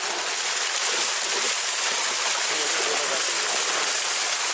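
Continuous churning and splashing of water as a mass of large fish thrashes and leaps inside a seine net being drawn in.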